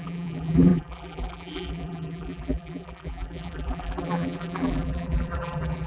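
An off-road SUV's engine running under load, a steady low hum with wind rumbling on the microphone. There is a short loud buffet about half a second in.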